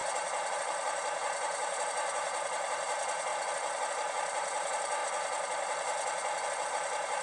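Model diesel locomotive sound from a LokSound v5 decoder: a recorded EMD MP15DC switcher engine running steadily, played through two small ESU sugar cube speakers, so it sounds thin with little bass.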